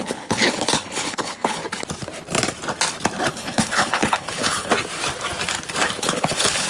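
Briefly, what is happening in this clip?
A pen tip scraping and tearing through packing tape on a cardboard box, a run of scratchy rasps and clicks.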